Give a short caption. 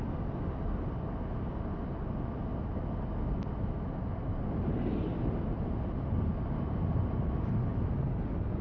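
Aprilia RS 457's parallel-twin engine running at a steady cruise, buried under heavy wind rumble on the camera microphone.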